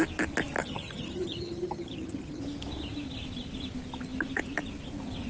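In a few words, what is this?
animal call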